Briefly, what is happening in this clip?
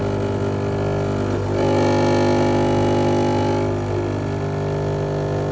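Breville Barista Express Impress's vibratory pump humming steadily as it pushes water through the portafilter under brewing pressure during a shot.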